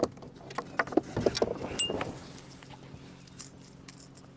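Sharp clicks and light metallic rattling from a wobbler's treble hook and tackle being handled while a small fish is unhooked, with a short high ting about two seconds in. After that only a faint steady low hum is left.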